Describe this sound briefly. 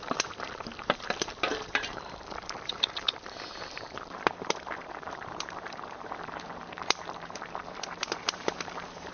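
Broth with vegetables and duck eggs boiling hard in a wok, a steady bubbling with frequent sharp pops.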